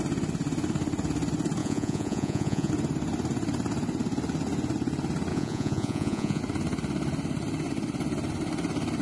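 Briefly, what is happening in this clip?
Black Hawk helicopters running on the ground with main rotors turning: a steady, loud drone of rotors and turboshaft engines.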